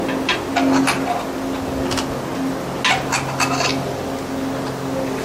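Irregular sharp clicks from one-handed quick-release bar clamps being squeezed and adjusted on a long glued timber. They come in small clusters, the loudest a little past the middle, over a faint steady low hum.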